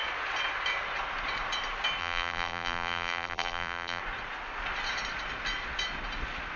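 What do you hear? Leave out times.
Valtra T174 tractor's six-cylinder diesel engine running steadily under load while pulling a reversible plough through the soil, with scattered light ticks over the steady noise.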